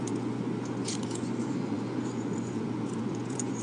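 A few faint clicks and light handling noises of a metal multi-function pen being pulled apart, its inner refill mechanism drawn out of the barrel, over a steady low room hum.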